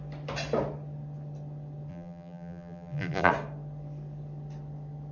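A kitchen door opened and then shut about three seconds later, two short, dull sounds over a steady low hum.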